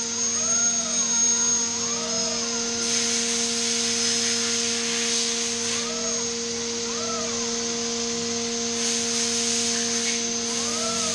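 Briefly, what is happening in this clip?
Haas 5-axis CNC mill back-chamfering with a 3 mm lollipop cutter: a steady machine hum under a hiss of coolant.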